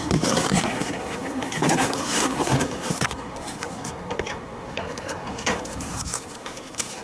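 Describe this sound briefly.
Irregular knocks, scuffs and metallic clinks of a person moving on an aluminium ladder at a roof edge.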